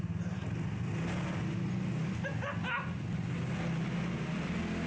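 Two small go-kart engines running together with a steady low drone as the double-engine kart backs up in reverse. A short high chirp comes about halfway through.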